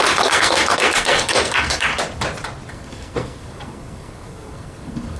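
Hand clapping from a small group of people, with the separate claps distinct. It thins out and dies away about two and a half seconds in.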